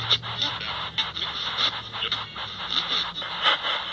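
Cosmos CT spirit box app on a smartphone, playing choppy radio-like static chopped into short snippets every fraction of a second, heard through the phone's speaker.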